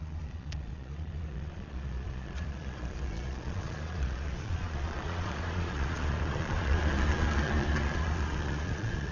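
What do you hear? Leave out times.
Road traffic noise: a motor vehicle passes along the street.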